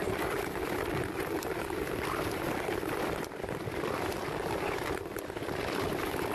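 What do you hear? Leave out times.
Nordic tour skates scraping and gliding over clear lake ice, a continuous rushing hiss with a steady hum underneath.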